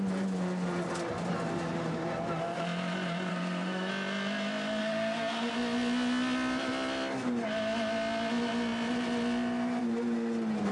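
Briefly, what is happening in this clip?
Škoda Felicia Kit Car rally car's engine at high revs, heard from inside the cabin. Its note falls and climbs again several times as the driver changes gear and lifts.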